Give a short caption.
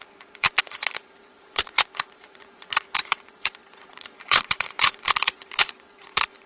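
Plastic puzzle cube being speedsolved by hand: rapid runs of clicking as the layers are turned, broken by short pauses. A faint steady hum underneath.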